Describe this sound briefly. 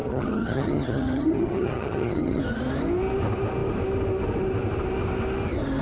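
Drift car engine at high revs, heard from inside the car: the pitch holds at a flat high ceiling.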